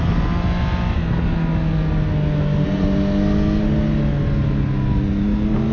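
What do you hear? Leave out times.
Onboard sound of a Triumph Street Triple 765 RS's inline-three engine on a stock exhaust, ridden hard through bends. The engine pitch climbs and falls again and again as the throttle opens and rolls off, over steady wind rush.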